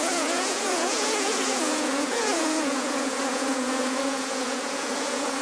SBG, Apiculturat - Enjambre en acción
Apertura de una de las colmenas. El enjambre sale con rapidez, alertado por tan repentina visita.
St Bartomeu del Grau, Spain, 4 August 2011, 17:45